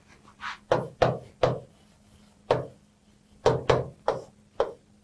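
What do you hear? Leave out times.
A pen tip tapping and knocking on the glass of an interactive touchscreen board during handwriting: a faint, irregular series of about ten short taps.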